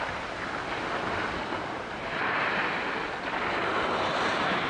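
Skis sliding and scraping over snow during a downhill run: a steady hiss that gets louder about halfway through and peaks near the end, with wind on the action camera's microphone.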